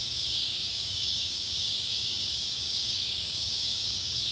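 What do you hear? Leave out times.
Scissor-grinder cicadas (Neotibicen pruinosus) and swamp cicadas (Neotibicen tibicen) calling together: a steady, high-pitched buzz with an even pulsing rhythm.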